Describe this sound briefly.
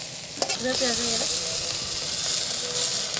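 Panch phutana spices frying in hot oil with a steady sizzle, stirred with a ladle that scrapes and knocks against the pot a few times.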